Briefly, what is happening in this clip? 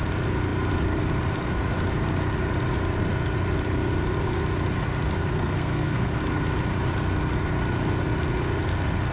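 Longtail mud motor's Predator 420cc single-cylinder four-stroke engine running steadily under way.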